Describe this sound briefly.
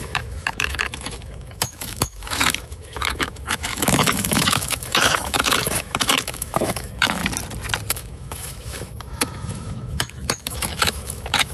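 Hand digging in rocky ground: stones and gravel scraping and clinking as the earth is worked, in an uneven string of sharp knocks and rasping scrapes.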